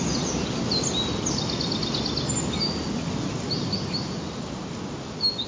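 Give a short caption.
Songbirds calling over a steady low outdoor rumble.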